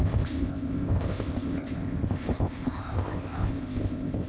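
A small motorboat's engine running steadily at speed, with wind buffeting the microphone and water rushing and splashing against the hull.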